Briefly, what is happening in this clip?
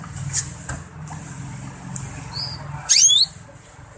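Canaries calling.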